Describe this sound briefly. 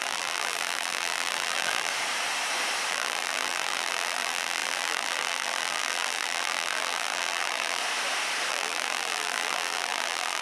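Steam locomotive blowing off through its safety valves: a steady, unbroken hiss of escaping steam, the sign of a boiler at full working pressure while the engine stands.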